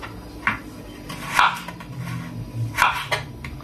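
Kitchen knife cutting a carrot into sticks on a cutting board: four separate unhurried cuts, each a short crunch through the carrot ending in a sharp knock of the blade on the board.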